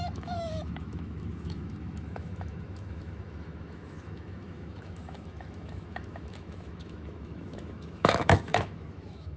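Asian small-clawed otter giving two short, high squeaks with slightly falling pitch, half a second apart. Near the end come three loud, sharp bursts of noise close together.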